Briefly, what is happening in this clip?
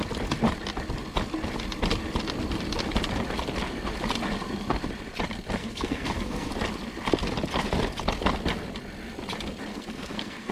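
Mountain bike riding down a dirt bike-park trail: tyres rolling and the bike rattling and knocking over bumps.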